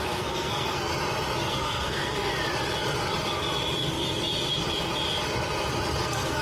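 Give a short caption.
Street traffic noise.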